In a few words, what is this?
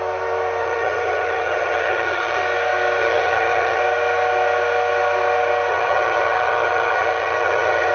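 steam whistle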